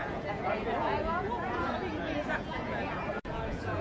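Chatter of several people talking over one another, with no single voice standing out. The sound drops out for an instant about three and a half seconds in.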